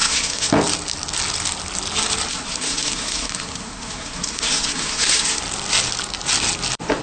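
Clear plastic disposable gloves crinkling and rustling as hands knead and shape soft potato dough in a glass bowl, with one dull thump about half a second in.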